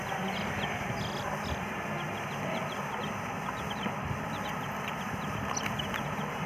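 A group of baby chicks peeping continuously: many short, downward-sliding peeps overlapping one another, over a steady background hiss and low hum.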